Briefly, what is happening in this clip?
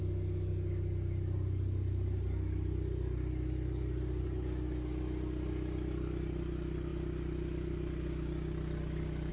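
Turbocharged Honda D15Z4/D16Z6 SOHC VTEC four-cylinder running loud on its first startup, its exhaust not fully connected.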